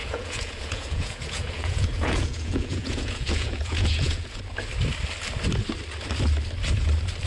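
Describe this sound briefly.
Wind buffeting the microphone of a camera riding on a moving mountain bike, a steady low rumble, with frequent knocks and rattles as the fat-tyre bike rolls over the leaf-covered dirt trail.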